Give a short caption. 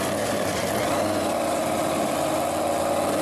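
Supercharged engine of a 1951 Chevy pickup running steadily.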